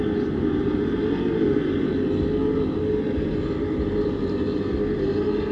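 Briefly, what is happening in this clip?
Racing powerboat's engines running at speed across the river, a steady drone whose pitch wavers slightly.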